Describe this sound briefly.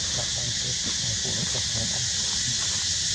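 Steady high-pitched hiss of an insect chorus.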